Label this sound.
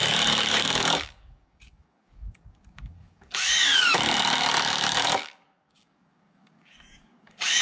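impact driver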